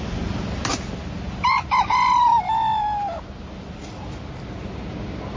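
A gamefowl rooster crowing once: a few short notes, then a long held note that drops away at the end. A sharp click comes about a second before it.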